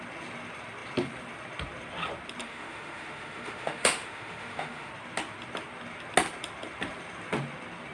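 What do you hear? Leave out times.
Hands handling a motorcycle helmet and its plastic mount parts: about a dozen sharp knocks and clicks at irregular intervals.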